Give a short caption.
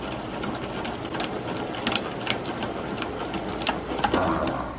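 Hand-cranked two-frame stainless steel honey extractor spinning honey out of uncapped frames: a steady mechanical whirr and rattle with many small ticks.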